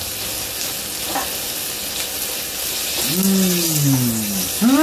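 Steak sizzling in cannabis butter in a nonstick frying pan, a steady hiss. About three seconds in a person's wordless voice slides down in pitch, and a short rising one follows near the end.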